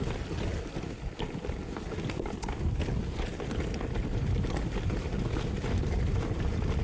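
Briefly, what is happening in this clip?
Mountain bike riding down a rocky forest singletrack: tyres rolling and crunching over dirt, leaves and loose stones, with frequent rattles and knocks from the bike and a low rumble of wind noise.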